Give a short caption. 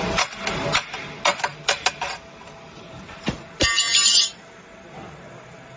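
Thin laser-cut copper sheet being handled.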